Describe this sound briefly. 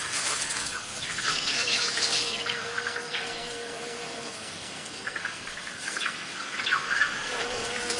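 Bird chirps and trills in the bush, over intermittent rustling and scuffling in dry leaf litter as two jacky dragons fight.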